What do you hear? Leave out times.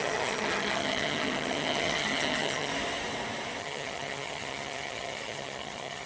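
Class 350 Desiro electric multiple unit pulling out, its traction motors whining in several tones that climb slowly as it gathers speed, over wheel and rail noise.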